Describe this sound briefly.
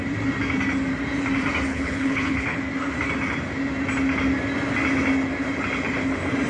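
Freight train of mostly empty covered hopper cars rolling steadily past, steel wheels clacking and rumbling over the rails in a continuous run of repeating beats.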